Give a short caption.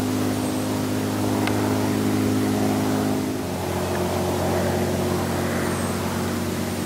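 An engine humming steadily.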